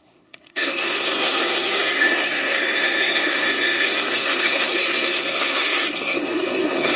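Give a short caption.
Bandsaw cutting through a glued-up walnut and maple panel.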